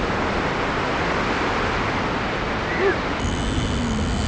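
Ocean surf breaking and washing up the beach, a steady rush of wave noise. About three seconds in, the sound changes abruptly to a different surf-and-wind background with a faint high whine.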